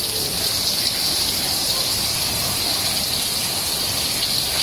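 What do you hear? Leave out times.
Steady rain falling: a continuous even hiss, with scattered nearer drops ticking now and then.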